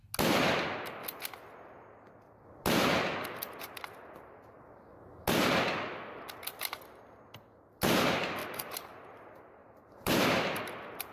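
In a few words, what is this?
rifle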